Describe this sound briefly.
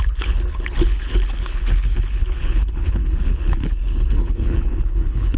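Sea water rushing and splashing over a surfboard-mounted camera while the surfer paddles and rides through whitewater. A heavy low rumble of water and wind buffets the microphone throughout, with frequent crackling splashes.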